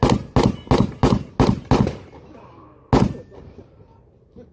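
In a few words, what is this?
gunshot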